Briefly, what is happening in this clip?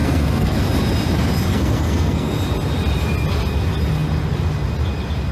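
Freight train boxcars rolling past on steel wheels, a steady low rumble that slowly fades as the last cars go by.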